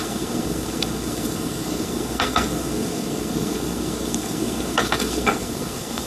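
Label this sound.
paintbrush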